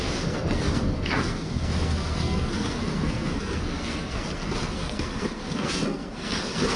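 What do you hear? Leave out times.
Plastic trash bags and packaging rustling and crinkling as gloved hands dig through a dumpster. Items knock now and then as they are shifted, over a low rumble of wind on the microphone.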